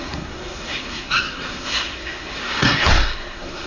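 Small dog vocalising: a short high yip about a second in, then two loud, sharp barks in quick succession near the end.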